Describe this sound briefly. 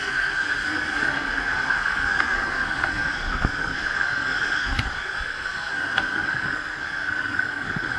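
Road traffic heard from a moving bicycle.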